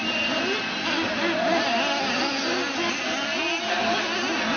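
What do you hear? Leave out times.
Several nitro-powered RC monster trucks racing at once, their small two-stroke glow engines running together and revving up and down out of step as they accelerate, jump and brake.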